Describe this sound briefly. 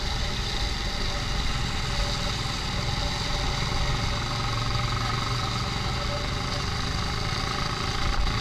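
A motorcycle engine running steadily while riding in city traffic, with wind and road noise, heard from the rider's seat.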